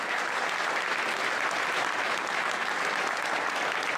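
Audience applauding: many hands clapping steadily, a dense patter of claps throughout.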